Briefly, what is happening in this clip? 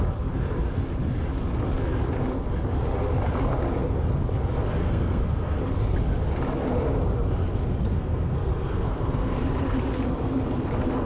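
Mountain bike rolling fast down a loose-gravel trail: steady rumble of tyres on gravel and wind on the bike-mounted camera.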